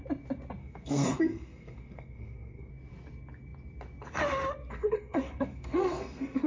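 Two people laughing in short bursts, with one sharp cough-like burst about a second in.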